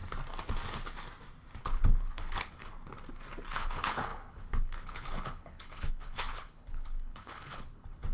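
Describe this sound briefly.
Upper Deck hockey card packs and their box being opened by hand: wrappers ripping and crinkling, with the rustle of cards and packaging in uneven bursts.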